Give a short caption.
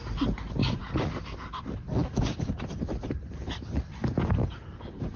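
Japanese Chin dogs vocalizing and panting as they play-wrestle on cushions, with scuffling on the fabric throughout.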